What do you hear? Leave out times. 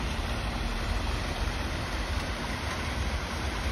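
A steady rushing noise with a strong low rumble and no distinct events.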